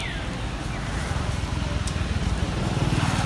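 A baby macaque gives a high cry that falls steeply in pitch over about half a second, with a fainter falling cry about a second later. From about two and a half seconds in, a low wind rumble on the microphone grows.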